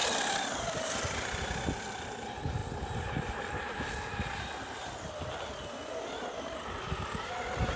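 Electric RC monster truck (Traxxas X-Maxx with a Castle 2028 800kv sensored brushless motor) driving on dirt: a high motor and drivetrain whine that rises and falls with the throttle. It is loudest as the truck passes close at the start, then fainter as it drives off, and swells again near the end. Gusts of wind buffet the microphone.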